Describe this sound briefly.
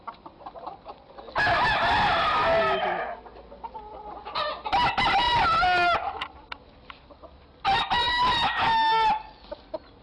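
Gamecocks crowing.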